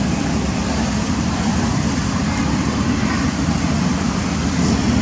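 Steady low background rumble with no distinct events, heaviest in the low end.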